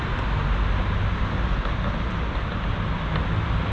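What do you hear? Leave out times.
Steady outdoor city background: an even hiss of road traffic with a low rumble underneath and a few faint ticks.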